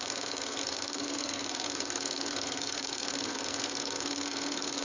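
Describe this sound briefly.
Industrial embroidery machine running steadily as it couches gold cord onto fabric, with a constant hum under the rapid needle clatter.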